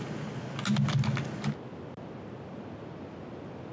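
Computer keyboard typing: a short run of keystrokes from about one to two seconds in, as a terminal command is typed.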